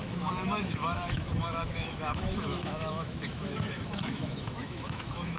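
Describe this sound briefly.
Soccer balls being kicked on an outdoor pitch.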